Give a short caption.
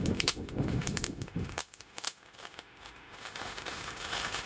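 Bubble wrap and a clear plastic sleeve crinkling and crackling as they are handled and unwrapped by hand, with scattered crackles and a few louder bumps of handling.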